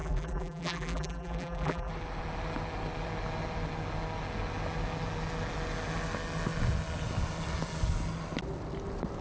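A train's locomotive running steadily: a low hum with a few steady tones above it. Scattered footsteps and knocks on the track ballast sound over it, the sharpest about one and a half seconds in.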